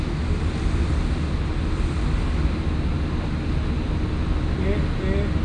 虎嘯公園, Da’an Dist., Taipei City - in the Park
in the Park, Several older people taking pictures, air conditioning Sound